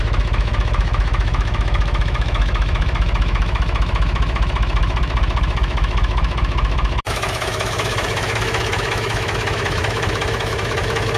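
1966 David Brown 880 Selectamatic's 2.7-litre three-cylinder diesel engine idling steadily. About halfway through the sound drops out for an instant at a cut, and the engine carries on idling with a steady hum over it.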